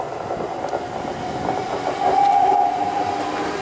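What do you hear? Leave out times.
Keikyu 2100 series electric train passing through at speed: the whine of its Toyo IGBT VVVF inverter runs over the clickety-clack of wheels on the rails. The sound builds as the train approaches.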